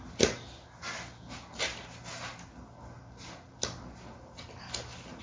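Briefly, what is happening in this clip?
Handling of metal frame parts and loose hardware during assembly: a few scattered light clicks and knocks.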